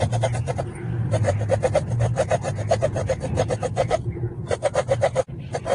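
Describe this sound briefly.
Metal cutlery scraping and spreading thick paint across a textured canvas board: a dry, rasping scrape in quick back-and-forth strokes, broken by a few short pauses.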